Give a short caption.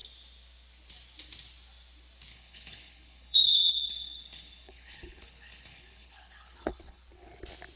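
Volleyball in a gym.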